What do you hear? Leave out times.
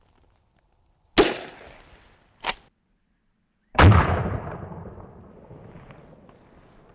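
Shots from a Henry pump-action .22 rifle firing .22 Short.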